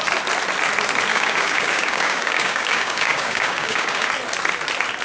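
Audience applauding: dense clapping that holds steady and begins to thin out near the end.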